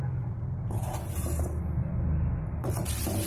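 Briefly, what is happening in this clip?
Batter-coated chicken deep-frying in hot oil.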